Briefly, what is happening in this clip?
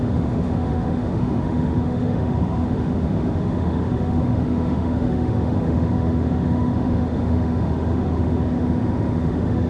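Cabin noise inside an Airbus A380-800 airliner in flight: a steady rushing drone of engines and airflow, with a constant low hum and a fainter high tone running through it.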